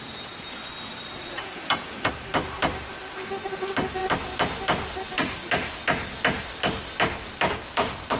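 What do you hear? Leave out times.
Hammer driving nails into wooden boards.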